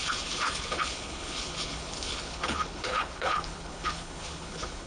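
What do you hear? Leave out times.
Rice and sausage frying in a pan on a portable gas stove, with a spoon stirring and scraping the pan in a run of short clicks.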